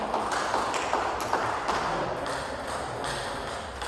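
Table tennis rally: the ball clicking sharply off the bats and the table, about three hits a second, in a large hall.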